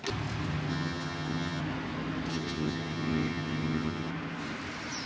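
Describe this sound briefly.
A sharp click.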